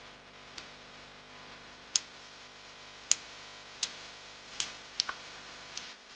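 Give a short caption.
Scattered sharp clicks and clinks of hand tools and metal parts being handled in a car's engine bay, irregular.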